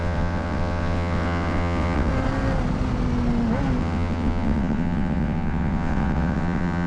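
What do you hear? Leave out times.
Honda CBR600RR's inline-four with a Yoshimura exhaust and removed catalytic converter, running under way at mid revs. Its pitch rises and falls slowly as the throttle is worked through the bends, over steady wind noise.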